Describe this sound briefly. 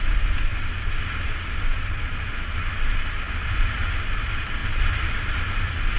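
Mountain bike descending a leaf-covered forest trail, heard from a helmet-mounted camera: wind rumbling on the microphone under the hiss of tyres rolling over leaves and dirt, with rattles from the bike.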